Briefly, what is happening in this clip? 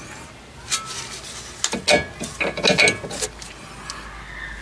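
Scattered metal clinks and knocks from a wrench and steel hardware as a car's sway bar link is unbolted and its nuts handled, in short irregular bunches.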